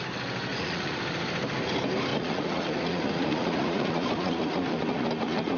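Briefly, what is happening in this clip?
Caterpillar D6K bulldozer's diesel engine running.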